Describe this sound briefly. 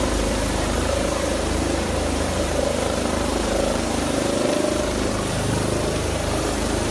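Airbus H145 twin-turbine helicopter running loud and steady as it descends to land.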